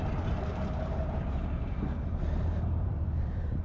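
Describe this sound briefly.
Manure tank truck's engine running as the truck drives, a steady low drone under a broad rush of road and wind noise.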